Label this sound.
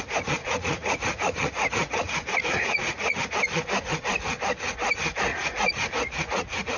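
hand saw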